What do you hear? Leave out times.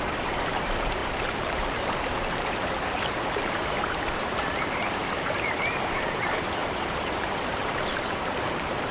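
Steady rush of flowing mountain stream water, an even unbroken hiss of moving water.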